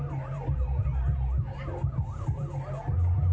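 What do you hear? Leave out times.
Ambulance siren warbling fast.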